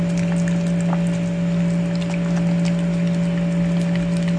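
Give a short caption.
Dog licking and chewing soft durian flesh from a hand, faint wet smacks and clicks, over a steady low hum.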